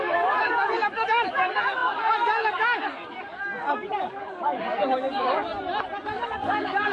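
Several high-pitched voices chattering over one another, with no clear words. A short click opens it, and a louder burst comes near the end.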